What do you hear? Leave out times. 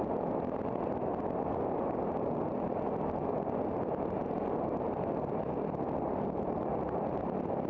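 Honda CRF450RX dirt bike's 450 cc single-cylinder four-stroke engine running steadily under throttle, heard through a bike-mounted camera.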